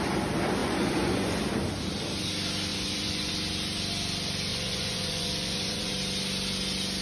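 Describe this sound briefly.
Steam pressure washer wand spraying the underside of a car on a lift.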